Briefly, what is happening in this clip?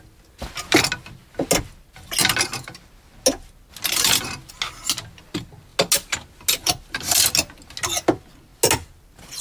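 Closet hangers being pushed and slid along a closet rod, metal scraping and clinking in a quick, irregular run of short clicks and scrapes.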